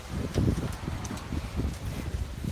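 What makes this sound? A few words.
footsteps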